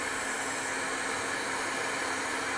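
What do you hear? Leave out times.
Hot air rework station blowing steadily as it heats a cluster of electrolytic capacitors on a graphics card to desolder them. The hiss holds even.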